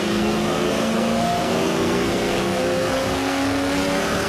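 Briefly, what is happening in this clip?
Ford 351 Windsor small-block V8 crate engine with aluminum heads running on an engine dyno.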